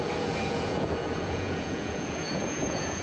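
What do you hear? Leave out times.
El Chepe passenger train's diesel locomotive pulling into a station.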